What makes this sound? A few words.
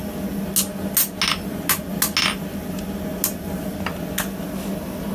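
hammer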